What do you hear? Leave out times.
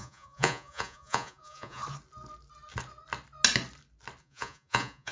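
Soaked bread and raw egg being kneaded and squeezed by hand in a bowl.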